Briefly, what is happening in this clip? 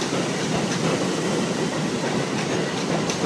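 An R62A subway train pulls out of an elevated station and runs past, its wheels on the track making a steady, loud noise throughout.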